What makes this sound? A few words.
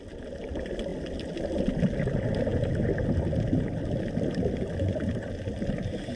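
underwater water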